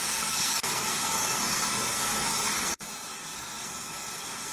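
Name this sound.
frying oil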